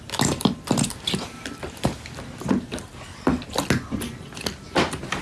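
Grape jelly slime being squished and pressed back into its plastic jar, with a string of short, irregular wet squelches and clicks.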